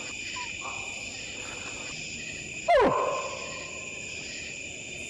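Steady trilling of night insects, with a faint short animal call repeated twice at an even spacing as a loop. About two and a half seconds in comes a loud, sharp human-made call that falls steeply in pitch and dies away within a second.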